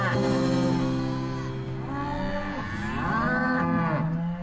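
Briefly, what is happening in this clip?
Domestic cattle mooing, several long rise-and-fall calls overlapping one another.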